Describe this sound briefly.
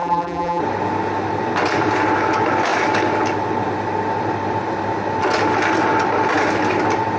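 Braun slide projector running with a steady fan hum.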